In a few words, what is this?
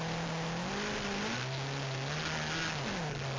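race car engine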